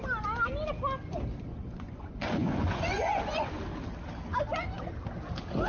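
Children's voices calling out over water splashing in a swimming pool, with an abrupt cut in the sound about two seconds in.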